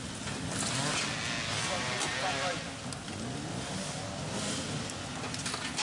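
Motorcycle engines running steadily in the background, a continuous low rumble, with a few sharp clicks and people talking.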